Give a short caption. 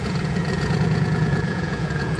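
Two street-race cars, a Cobra and a twin-turbo Camaro, idling and revving side by side.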